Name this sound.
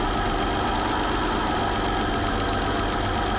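car engine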